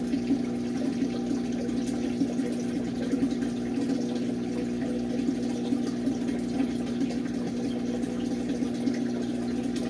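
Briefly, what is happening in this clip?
Steady low mechanical hum made of several tones held at one pitch, like a running motor.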